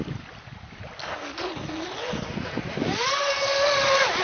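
Brushless electric motor of an RC racing catamaran whining at speed. The pitch wavers, then climbs sharply about three seconds in and holds a steady high whine before falling away near the end. Wind and water noise run underneath.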